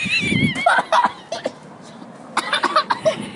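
A girl coughing and spluttering with laughter after a dry mouthful of icing sugar. The coughs come in uneven short fits.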